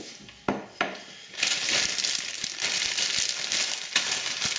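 Thin plastic carrier bag of toasted hazelnuts being handled: a couple of sharp clicks a little after half a second in, then steady crinkling of the plastic.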